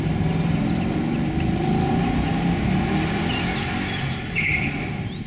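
2012 Ford Mustang Boss 302's 5.0-litre V8 on its stock exhaust, with the side-exit pipes still blocked by their restrictor plates, running with a tame note that fades away over a few seconds. A bird chirps about four and a half seconds in.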